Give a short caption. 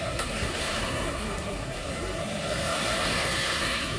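Four-motor radio-controlled air boat running across the water.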